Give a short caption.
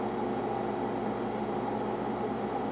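Boiler room machinery running steadily: a Lynx boiler and its system giving an even mechanical hum with a few constant tones over it.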